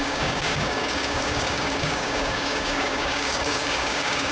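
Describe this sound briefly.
Sweet and sour sauce with peppers and pineapple sizzling steadily in a frying pan as it heats and is stirred with tongs.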